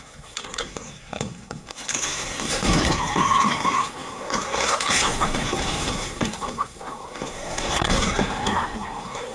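Domestic hens clucking and calling, with a few held notes and some rising, drawn-out calls near the end. A door latch clicks and rattles in the first second. Knocks and rustles come through the calls, the loudest about eight seconds in.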